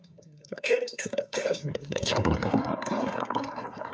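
Bathwater splashing and gurgling as toys are moved through it, a dense irregular run of small splashes and drips starting about three-quarters of a second in.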